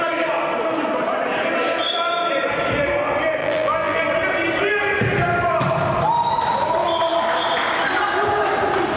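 A futsal ball being kicked and bouncing on a hard indoor court, a few sharp thuds, under players' voices calling out, all echoing in a large sports hall.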